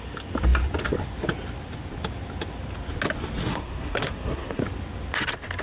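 Handling noise from a handheld camera moved around inside a pickup cab: scattered light clicks and rattles, with a low thump about half a second in.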